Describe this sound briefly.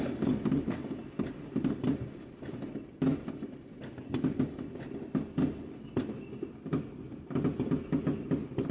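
New Year's fireworks going off all around: a dense, unbroken run of overlapping bangs and crackles, most of them deep booms.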